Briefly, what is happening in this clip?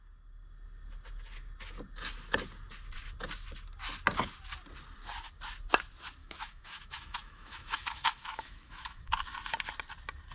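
A spoon scraping and clicking against an enamelware bowl while breadcrumbs are stirred and packed onto pieces of quail for frying.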